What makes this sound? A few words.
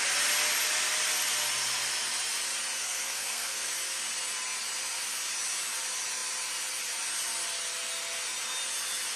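power saw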